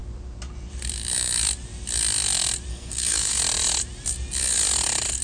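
Rotating dental separating disc cutting into the solder joint between cast crowns, shaping it. The grinding comes in about five short runs of a second or so, each with a steady high whine, separated by brief pauses.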